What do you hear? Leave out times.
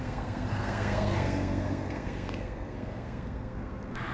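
A motorcycle engine running steadily at low speed.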